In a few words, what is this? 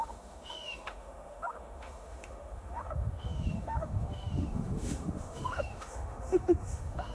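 turkey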